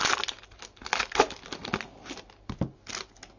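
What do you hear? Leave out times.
A foil Topps trading-card pack wrapper being torn open and crinkled by hand.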